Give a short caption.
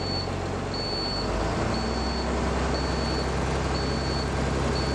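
Cummins 6BT turbo diesel idling just after a cold start from winter storage.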